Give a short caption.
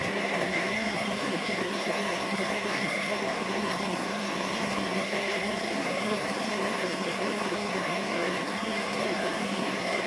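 Cam grinder's abrasive wheel grinding a lobe of a Ford FE solid roller camshaft: a hissing grind over the steady hum of the machine.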